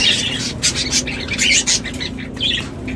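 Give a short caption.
A cage of budgerigars fluttering and flapping their wings, with frequent quick wingbeats, amid their high chirping chatter.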